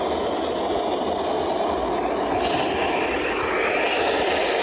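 SEPTA Broad Street Line subway train approaching through the tunnel: a steady rumble that grows louder over the last second and a half, with a rising rattling hiss from the wheels and track.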